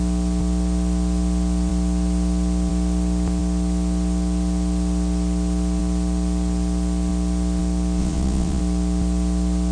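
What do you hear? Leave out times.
Steady electrical mains hum with a layer of hiss and no other sound: the party sound has cut out, leaving only hum in the audio.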